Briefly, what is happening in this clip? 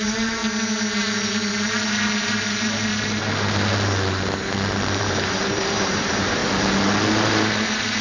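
Brushless motors and propellers of a DJI F450 quadcopter humming steadily, picked up by its onboard camera.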